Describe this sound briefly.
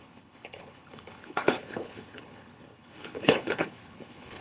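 Cardboard box and packing tape being picked at and handled: irregular crackles, clicks and rustles.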